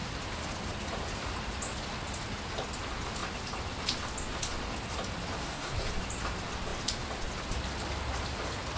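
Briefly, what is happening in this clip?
Steady rain falling.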